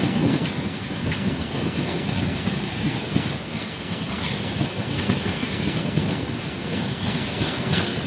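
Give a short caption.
Humsafar Express passenger coaches rushing past at speed through a station, a continuous rumble with wheels clattering over the rail joints.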